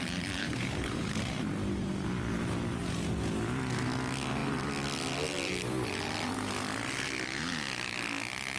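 Several motocross dirt bikes racing on a dirt track, their engines revving hard and dropping back again and again as the riders open the throttle, shift and back off over the jumps and turns.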